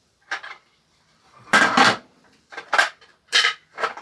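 Handling clatter of a restaurant pager's circuit board and plastic case parts: about five short rattling knocks, the loudest a little under two seconds in.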